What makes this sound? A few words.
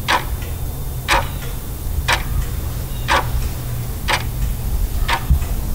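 clock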